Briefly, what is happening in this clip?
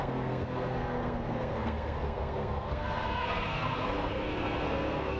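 Short-track stock-car racing truck's engine under racing throttle, heard from inside the cockpit. Its pitch climbs and falls several times as the truck accelerates down the straights and lifts for the turns.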